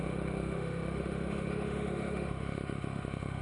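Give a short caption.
Quad bike (ATV) engine running under way.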